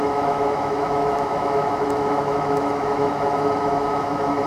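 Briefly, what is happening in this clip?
A small motor or fan running steadily with an even whirr and a thin whine held on one pitch, with a few faint ticks.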